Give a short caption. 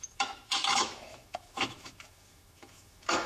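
Scattered clicks and clatter of tools and parts while the steering rack is fitted.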